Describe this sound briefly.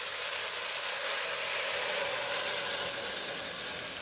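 Meat broth poured into a hot pot of frying bacon, onions and vegetables, sizzling and hissing as it hits the pan.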